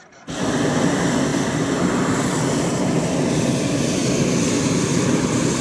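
Hot air balloon's propane burner firing: a loud, steady rushing noise that starts abruptly about half a second in and holds without a break.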